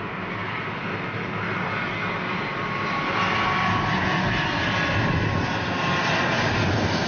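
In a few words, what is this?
jet airliner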